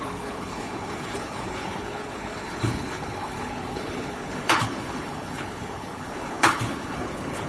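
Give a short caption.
Hydraulic angle flange punching and cutting machine running with a steady hum.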